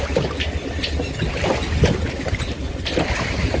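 Wind gusting on the microphone over the low rumble of a passing motorboat, with water sloshing against the side of a small boat.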